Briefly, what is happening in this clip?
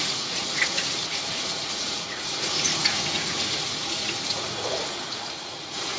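Water spraying from a hand-held bathing sprayer onto a standard poodle's wet coat and splashing into the grooming tub as conditioner is rinsed out. The hiss swells and fades unevenly as the spray moves over the dog.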